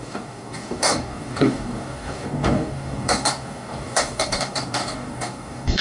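Small clicks and knocks of a beer can being handled on a table, then near the end a short, loud hiss as the can's pull tab is cracked open.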